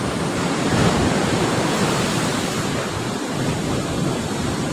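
Sea surf washing and breaking in a steady rush, swelling a little about half a second in, with wind buffeting the microphone.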